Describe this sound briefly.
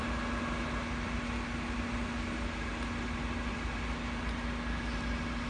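Audi A6 Avant police car idling: a steady low rumble with a constant hum that does not change.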